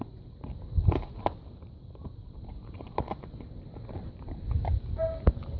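Dog chewing on a raw goat's neck: irregular crunches and sharp cracks of teeth on bone and meat, the loudest about a second in and again near the end.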